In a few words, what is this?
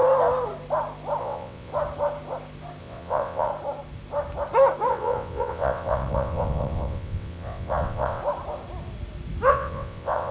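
dog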